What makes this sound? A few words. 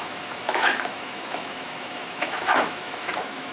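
cardboard box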